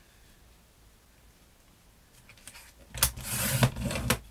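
Rotary paper trimmer's cutting head slid down its rail, slicing through a sheet of 200 gsm card. It starts about three seconds in as a noisy scrape with several clicks and lasts over a second.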